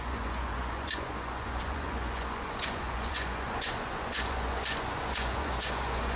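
Fishing line snagged on rocks being flicked by hand to work it loose, giving short, sharp ticks. There is one tick at the start and another just after a second in, then a regular run of about two a second from about three to six seconds in.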